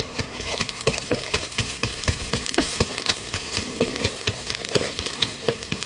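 Open wood fire crackling under a cooking pot: a steady hiss with sharp irregular pops and snaps several times a second.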